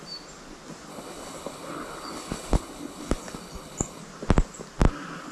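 Footsteps on a frozen, snow-covered mountain trail: a handful of sharp crunches a second or so apart from about halfway through, the two loudest coming as quick doubles.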